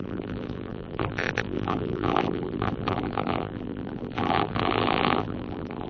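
Wind and water noise aboard a small sailboat under way, with three louder rushes of noise, the longest about four and a half seconds in lasting around a second.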